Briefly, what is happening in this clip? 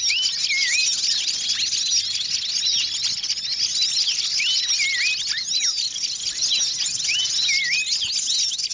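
Bird-lure recording of a noisy mixed flock of many small wild birds: dense, continuous chirping and twittering.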